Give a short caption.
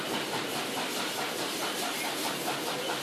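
Steam train under way uphill: a steady, rapid rhythm of exhaust beats and wheel clatter on the rails, heard from on board.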